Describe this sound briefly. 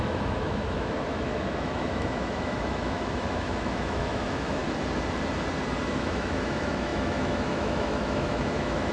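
Steady fan whir from a running electric space heater and the portable power station feeding it, with a faint high whine held throughout.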